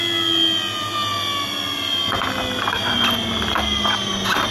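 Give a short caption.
CNC mill spindle winding down after a cut, a whine of several tones falling slowly in pitch.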